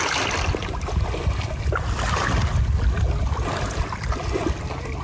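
Water splashing and sloshing as people wade and swim through a shallow flowing river, with a surge of splashing at the start and another about two seconds in, over a steady low rumble.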